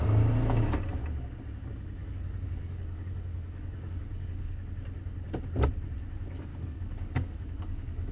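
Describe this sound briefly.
Off-road vehicle's engine running and revving.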